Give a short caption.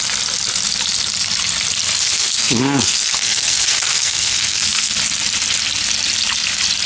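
Fresh pork belly sizzling and crackling in a pan on a portable gas stove.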